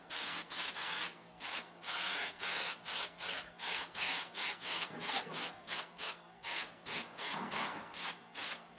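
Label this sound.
aerosol spray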